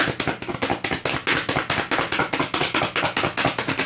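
Tarot deck being shuffled overhand, a fast run of soft card slaps, several a second, stopping just before the end.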